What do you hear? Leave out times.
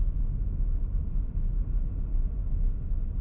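Steady low rumble of a car driving on a paved road, heard from inside the cabin.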